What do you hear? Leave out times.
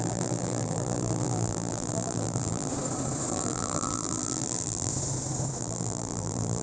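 Vehicle engine droning steadily while riding through traffic on a wet road, with tyre and wind noise and a few short horn toots.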